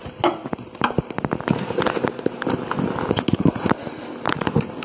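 Hands fumbling close to the microphone: irregular light clicks, taps and rustling, as of plastic parts and the camera being handled.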